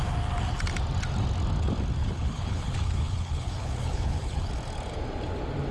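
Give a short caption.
Steady city street traffic noise heard from a bicycle on a roadside cycleway.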